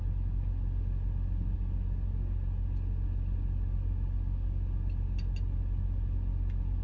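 Steady low rumble of an idling diesel engine, heard inside a semi-truck's sleeper cab. A few light clinks of a metal fork on a plate come a little past halfway.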